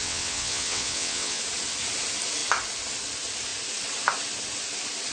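Fava beans frying in oil in a pan with a steady sizzle, with two light taps about two and a half seconds in and again about four seconds in.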